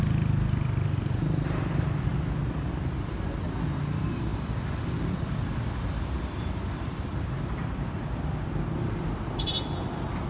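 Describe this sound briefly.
City street traffic.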